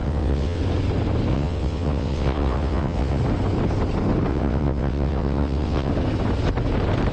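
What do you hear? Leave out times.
Kawasaki Ninja 500R's parallel-twin engine running steadily at cruise, with wind rushing over the microphone.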